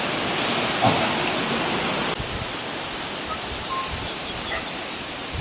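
A steady, even hiss of outdoor noise that turns suddenly duller about two seconds in, with a few faint short chirps in the second half.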